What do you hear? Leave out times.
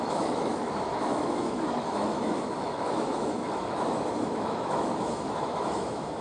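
Manyosen streetcar running on its street track.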